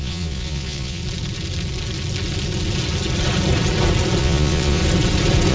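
Deep, steady rumbling roar of a room fire, growing gradually louder.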